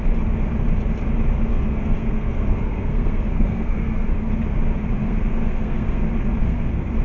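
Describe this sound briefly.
Tractor-trailer's diesel engine and road noise while cruising at speed, heard from inside the cab as a steady low drone.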